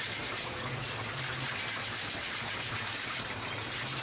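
Water from a hose running and splashing onto a cutting board as it is wiped with a sponge, over a steady low hum.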